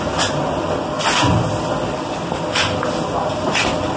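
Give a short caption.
Indesit washer-dryer running a wash with its drum turning. The tumbling load makes irregular sharp clicks.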